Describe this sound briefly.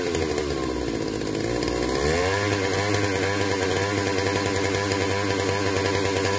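Chainsaw powerhead on an Alaskan chainsaw mill running.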